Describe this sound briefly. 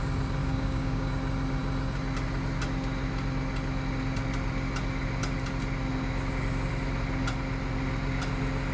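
Vehicle engine running steadily at idle.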